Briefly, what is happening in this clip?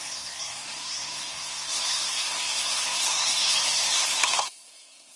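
Soaked seaweed sizzling as it is stir-fried in oil in a pot, with a spatula stirring it.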